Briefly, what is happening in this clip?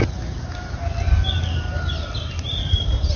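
Small birds chirping repeatedly over a steady low rumble.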